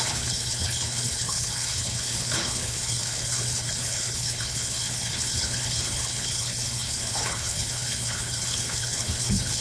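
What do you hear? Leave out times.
Dumplings deep-frying in a pot of oil, the oil bubbling and sizzling steadily.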